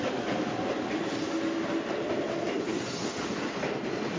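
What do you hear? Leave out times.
Keisei 3700-series electric train pulling out and accelerating.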